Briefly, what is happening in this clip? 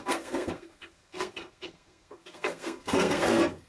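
Clear plastic terrarium lid being handled and worked on, with plastic rubbing, scraping and knocking against the wooden bench in two spells of clatter.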